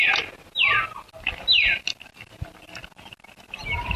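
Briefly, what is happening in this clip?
Birds calling outdoors.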